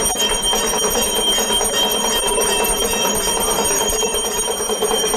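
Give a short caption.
Temple bell rung rapidly and without pause during an aarti.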